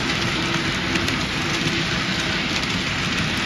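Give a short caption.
N scale model freight cars rolling past on the track: a steady rattle and hiss of small metal wheels on rail, with many fine clicks.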